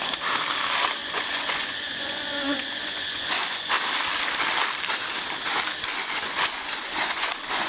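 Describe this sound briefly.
Honeybees buzzing around a hive being harvested, with crackling of dry leaves and footsteps underfoot.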